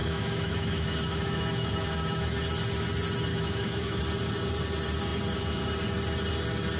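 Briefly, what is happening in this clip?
Comeva nesting CNC router's spindle running steadily while its cutter mills a circular groove in chipboard.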